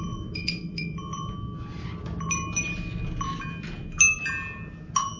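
Hanging glazed ceramic and small metal bells struck by hand one after another, about a dozen strikes at an uneven pace. Each bell rings at its own pitch, and several ring on together as they fade.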